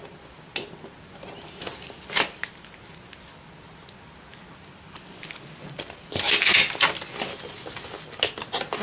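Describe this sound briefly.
Hands handling the flat display cable and its tape on a laptop LCD panel: scattered small taps and rustles.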